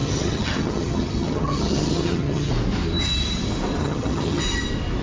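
Passenger train cars rolling along the track with a steady rumble of wheels on rail. High wheel squeal cuts in twice in the second half.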